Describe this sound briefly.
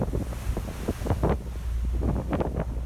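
Wind buffeting the microphone on a car ferry under way: a steady low rumble broken by irregular gusts, over the rush of sea water.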